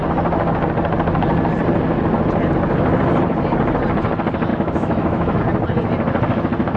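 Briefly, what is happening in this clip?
A loud, steady mechanical drone with a fast, regular chop, holding evenly throughout.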